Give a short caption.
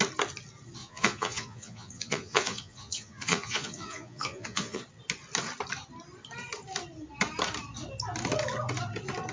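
A thin metal spoon stirs soapy bubble liquid in a clear plastic tub, clicking and scraping against the tub's sides and bottom in irregular quick taps.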